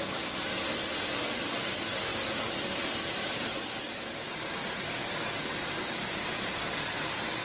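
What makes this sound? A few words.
gunning nozzle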